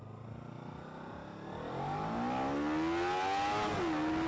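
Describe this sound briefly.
Kawasaki Ninja 300's parallel-twin engine accelerating hard under full throttle.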